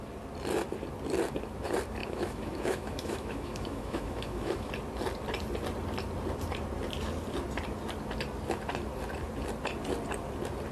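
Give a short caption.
A person biting and chewing crispy fried tofu.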